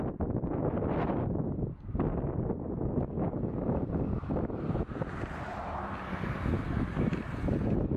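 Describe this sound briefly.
Wind buffeting the microphone in uneven gusts.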